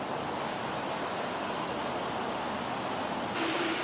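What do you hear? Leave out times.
Steady rushing of water from an artificial waterfall.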